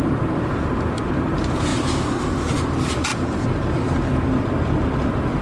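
Steady engine and tyre noise inside the cabin of a car driving along a paved road, with one brief click about three seconds in.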